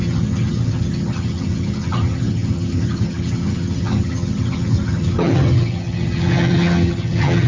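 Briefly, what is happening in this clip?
Indesit Innex washing machine running.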